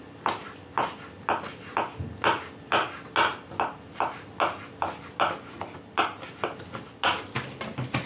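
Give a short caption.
Kitchen knives chopping on wooden cutting boards, dicing boiled potato and green onion.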